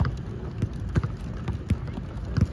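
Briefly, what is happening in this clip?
Dull thuds of a flat, underinflated basketball bouncing on a hard outdoor court, mixed with players' footsteps.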